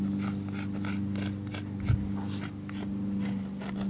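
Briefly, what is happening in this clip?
Sidewalk chalk scraping on rough pavement in quick, repeated back-and-forth strokes as a patch is coloured in, over a steady low hum.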